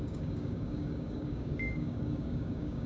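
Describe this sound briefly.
Steady low rumble and hum of a tram running, heard from inside the driver's cab.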